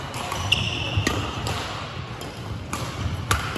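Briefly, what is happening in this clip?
Badminton doubles rally: rackets striking the shuttlecock in a quick, uneven run of sharp hits, with short high squeaks of court shoes on the floor between them, ringing in a large sports hall.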